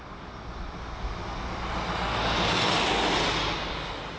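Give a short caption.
A Lockheed Martin C-130J Hercules's four Rolls-Royce AE 2100 turboprop engines with six-blade propellers droning loudly as the aircraft comes in low and passes overhead.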